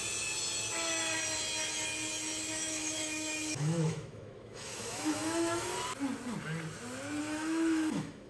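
Corded rotary tool whining at a steady high speed, then its pitch dipping and recovering again and again from about three and a half seconds in as the bit is pressed into the 3D-printed part and bogs under the load.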